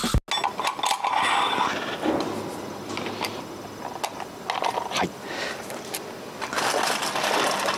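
Scattered metallic clicks, clinks and knocks as the metal parts of a wheel-nut torque wrench and its wheeled stand are handled and fitted together.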